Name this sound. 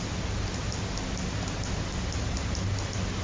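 computer mouse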